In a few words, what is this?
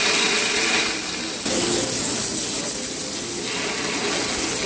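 bandsaw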